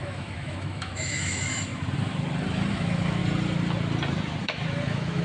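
Street noise with a motor vehicle engine running close by, growing louder about one and a half seconds in, over a steady hiss. There is a brief high-pitched squeal about a second in, and a few sharp clicks.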